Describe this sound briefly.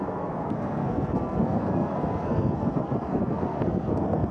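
Steady rushing noise of wind buffeting the microphone, mixed with waves breaking on the shore.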